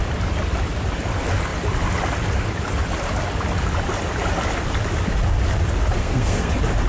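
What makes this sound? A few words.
engine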